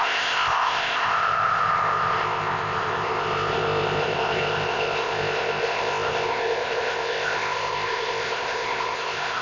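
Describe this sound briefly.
Electric jigsaw running steadily as it cuts through a wooden board, its motor hum constant with slight shifts in tone as the cut goes on.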